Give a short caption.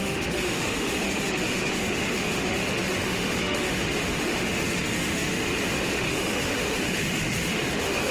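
A ZMR180 racing quadcopter's brushless motors and propellers whining steadily in flight, heard from close by, the pitch wavering slightly with throttle changes late on.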